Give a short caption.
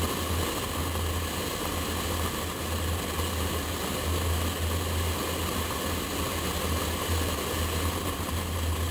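Wind buffeting the microphone of a camera mounted on the outside of a moving car, a steady, uneven low rumble over continuous tyre and road noise.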